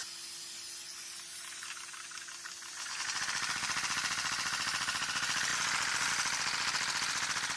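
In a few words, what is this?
LEGO engine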